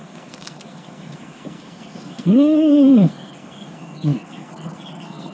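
A man humming "mmm" with his mouth full while eating a sandwich: one pitched hum that rises and falls, about two and a half seconds in, and a brief second hum a second and a half later. Faint bird chirps sound behind it.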